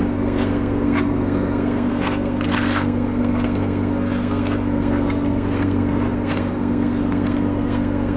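Short scratchy strokes of a slicker brush pulled through a dog's curly coat, about two a second, with the loudest strokes about two and a half seconds in, over a steady machine hum.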